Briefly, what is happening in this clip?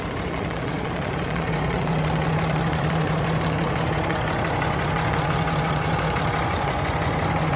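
The 2017 Ram 2500's Cummins 6.7-litre straight-six turbo diesel idling steadily.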